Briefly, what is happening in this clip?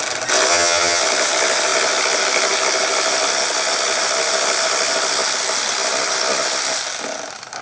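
Cordless power tool backing out the fuel tank bolts on a Suzuki GSX-R1000. First come a few clicks and knocks as the tool is set on the bolt.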